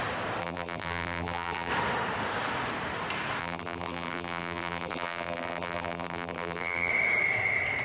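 Ice hockey play in an arena: a steady hubbub with sharp knocks, the loudest about a second in and about five seconds in, then a referee's whistle blown in one long steady blast near the end.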